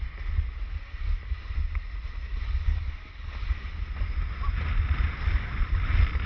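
Wooden krňačka sledge sliding fast down a packed snow track: its runners hiss on the snow under heavy wind buffeting on the microphone. The hiss grows louder about five seconds in.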